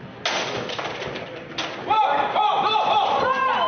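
A sudden loud clash as two longsword fencers meet, with a second of scuffling noise and a sharp knock just under two seconds in. Loud excited shouts from several people follow.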